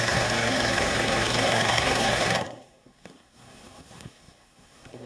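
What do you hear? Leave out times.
Electric sewing machine stitching a seam through thick wool on a muslin foundation, in two runs.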